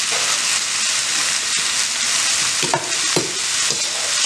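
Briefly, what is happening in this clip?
Tomatoes, onion and dried chiles sizzling in a wok, a steady hiss.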